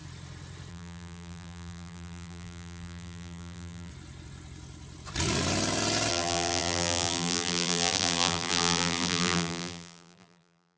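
Twin-turbo Audi RS7 engine, its two big turbochargers mounted through the bonnet, idling steadily, then about five seconds in revving hard and loud several times with the pitch sweeping up and down. The sound fades out near the end.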